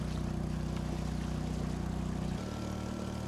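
Small outboard motor of a powered fishing kayak running steadily at one pitch, dropping to a lower steady pitch about two and a half seconds in.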